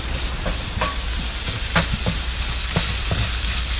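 Diced bacon sizzling in oil in a frying pan, with a wooden spoon stirring it and knocking against the pan every second or so.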